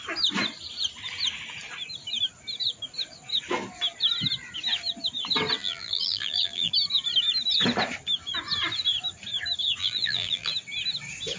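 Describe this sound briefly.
Baby chicks peeping continuously: many short, high, falling cheeps overlapping each other, with a few faint thumps among them.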